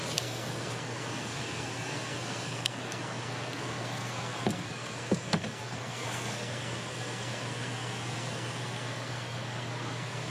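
Steady rushing noise of the river's outflow below a dam, with a constant low hum. A few short knocks come about halfway through.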